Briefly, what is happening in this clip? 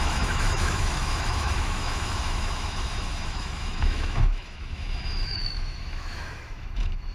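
A vehicle on the move: steady road and wind noise over a low engine drone.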